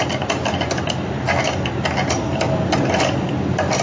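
Irregular light clicks and taps of small metal parts being handled and fitted by hand while a scooter engine is put back together.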